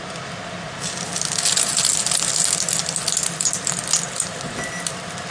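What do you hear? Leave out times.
Hot oil crackling in a frying pan.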